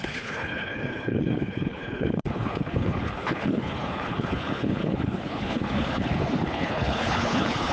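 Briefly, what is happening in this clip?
Road vehicle noise, changing with the cuts.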